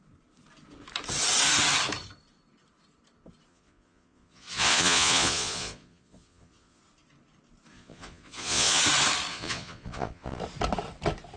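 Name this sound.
knitting machine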